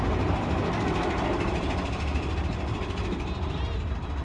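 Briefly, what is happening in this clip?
Big Thunder Mountain Railroad mine-train roller coaster running along its track with a steady loud rumble and clatter.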